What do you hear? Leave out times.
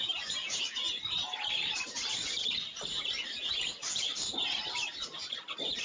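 Caged budgerigars chattering continuously, a busy stream of short chirps, squeaks and clicks.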